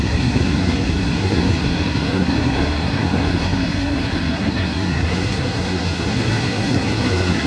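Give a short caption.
Norfolk Southern freight locomotive horn sounding the grade-crossing signal.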